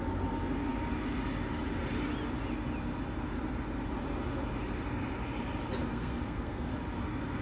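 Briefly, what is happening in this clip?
NJ Transit GP40PH-2B diesel-electric locomotive approaching with its passenger train, the engine running with a heavy, steady rumble.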